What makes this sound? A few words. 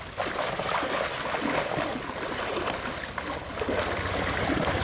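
wading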